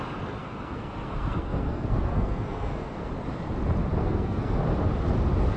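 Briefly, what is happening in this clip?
Ocean surf breaking and washing over a sandstone rock shelf, with wind on the microphone, a steady rushing noise heavy in the lows.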